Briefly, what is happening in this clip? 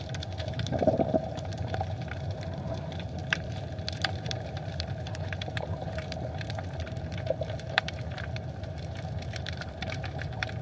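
Underwater ambience: a constant crackle of scattered sharp clicks over a faint steady hum.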